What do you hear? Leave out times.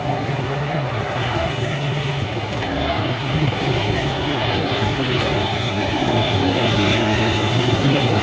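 Jet engines of a Boeing 737-800 airliner coming in to land.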